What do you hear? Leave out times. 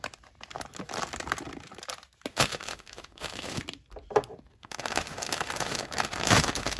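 Clear plastic MRE accessory packet being handled and torn open by hand.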